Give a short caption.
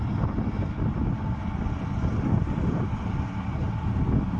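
Wind buffeting the microphone over the steady running of a distant Swaraj 855 tractor's three-cylinder diesel engine driving a straw reaper through stubble.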